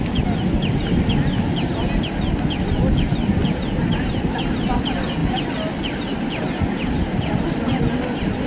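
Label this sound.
crossing signal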